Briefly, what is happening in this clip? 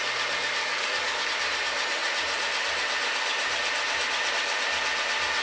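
Metal lathe running and turning a rifle barrel blank: a steady mechanical whir of the spindle and gearing, with the cutting noise of the tool on the steel.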